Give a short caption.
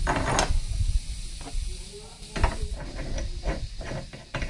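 Metal clicking and ticking as a circular saw blade is seated on a table saw arbor and the arbor nut is spun on by hand.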